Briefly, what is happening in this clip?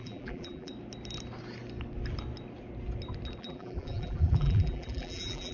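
Light, irregular clicks and clinks of a spinning reel and fishing rod being handled while a fish is played.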